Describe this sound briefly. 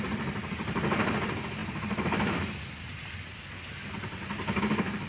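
SLM-built steam rotary snowplow (Dampfschneeschleuder) at work. First there is a steady hiss of steam with a hum, heard from inside its cab.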